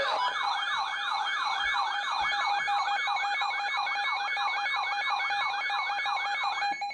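NOAA weather radio alert alarm for a flash flood warning: a falling siren sweep repeating about three times a second over a steady tone. The sweeps cut off near the end, and the tone stops shortly after.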